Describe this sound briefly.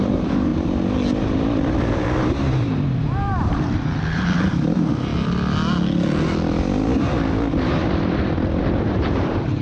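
Sport quad's engine revving up and down as it is ridden hard, its pitch rising and falling with the throttle.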